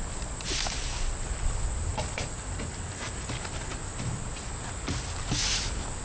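Insects buzzing in one steady high tone, with two short rushes of rustling noise, about a second in and near the end, and a few soft knocks.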